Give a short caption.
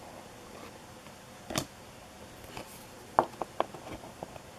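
Trading cards handled and shuffled, with occasional single light clicks and taps.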